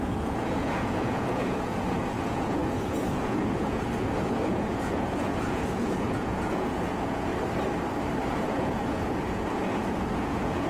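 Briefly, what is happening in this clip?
Interior running sound of a JR East E217-series electric train car fitted with MT73 traction motors, travelling at speed: a steady rumble of wheels on rail and motor noise.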